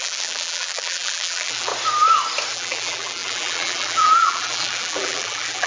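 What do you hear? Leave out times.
Chopped tomato and fried onion sizzling in hot mustard oil in a kadai, stirred with a wooden spatula that clicks and scrapes against the pan now and then.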